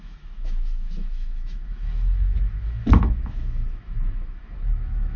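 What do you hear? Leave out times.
Pieces of wood being handled on a workbench: a few light clicks.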